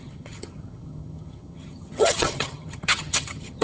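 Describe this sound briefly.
Tennis rally.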